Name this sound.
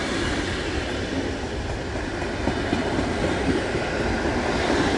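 passenger train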